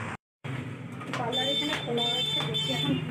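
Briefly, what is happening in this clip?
People talking over a steady low hum.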